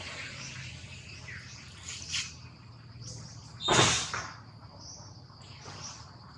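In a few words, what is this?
animal calls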